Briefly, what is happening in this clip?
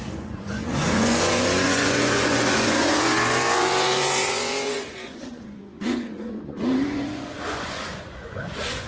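Car engines accelerating hard away from a start line, several runs one after another, the first a classic Mini. Each engine revs up through its gears: the pitch climbs, drops at each shift and climbs again.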